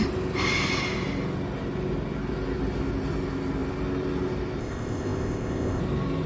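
A steady low mechanical hum with several held tones, with a short hiss about half a second in.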